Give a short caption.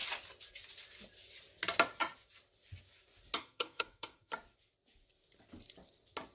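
A spoon clinking, knocking and scraping in a cooking pot, with several quick runs of sharp ringing taps.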